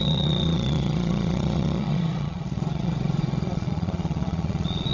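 A motorcycle engine running steadily at low speed with a rapid, even pulse. A thin high tone sounds for about the first second and again near the end.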